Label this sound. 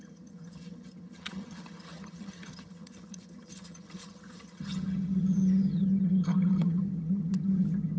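trolling motor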